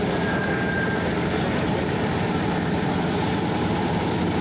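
Boeing B-17G Flying Fortress taxiing, its four Wright R-1820 Cyclone radial engines running steadily at low power with a deep, even propeller drone.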